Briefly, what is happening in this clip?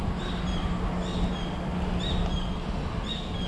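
A bicycle ride: steady wind and road rumble.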